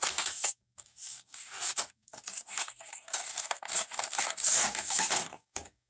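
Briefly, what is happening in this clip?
Unboxing handling noise from a Funko Pop window box: the cardboard flap opening and the clear plastic insert sliding out and being pulled apart, rustling and crinkling in irregular bursts with small clicks and scrapes between.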